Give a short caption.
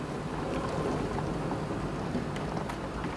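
Heavy rain mixed with hail falling.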